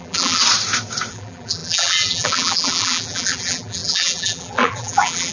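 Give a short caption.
Ice cubes rattling and clinking as they are scooped from a plastic bag with a cup and poured into a stainless steel stockpot of sweet tea to chill it, with the plastic bag crinkling. The sound comes in uneven bursts with short pauses between them.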